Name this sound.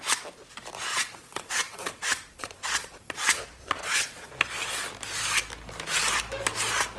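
sanding block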